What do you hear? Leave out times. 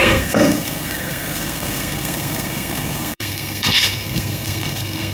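Ostrich egg frying in butter on a large tawa griddle, sizzling steadily.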